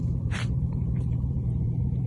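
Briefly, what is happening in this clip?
Steady low drone of a fishing boat's engine running, with a few faint clicks.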